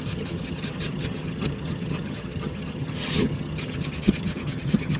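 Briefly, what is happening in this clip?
Black felt-tip marker scratching over the edges of a printed cardboard cutout in many quick short strokes, with a few longer strokes along the way.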